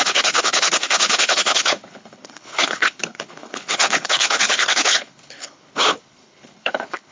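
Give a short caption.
Sandpaper rubbing rapidly back and forth over the cut edge of a short piece of half-inch PVC pipe, smoothing off the burrs.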